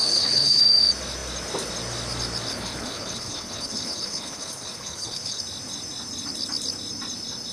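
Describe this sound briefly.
Crickets chirping.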